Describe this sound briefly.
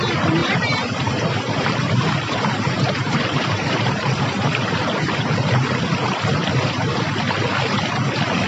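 Steady, even rushing noise, like flowing water, with a few faint high chirps.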